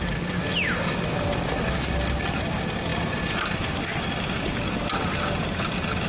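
Light handling noises of an aluminium drink can being fitted and tied onto a bamboo pole: a few sharp clicks and small scrapes, the loudest about four and a half seconds in. A short falling whistle sounds about half a second in.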